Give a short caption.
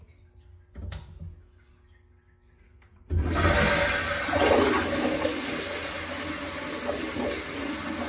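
Acorn stainless steel toilet flushing from a wall push-button flush valve. A few light clicks come first.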